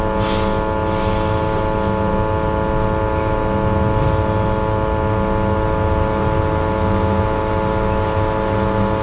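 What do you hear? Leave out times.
A tram's electrical equipment humming steadily as the tram stands still: a chord of steady tones over a soft low pulsing, with a few faint clicks.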